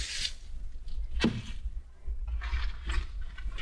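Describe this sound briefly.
A large backpack being rummaged and unpacked by hand.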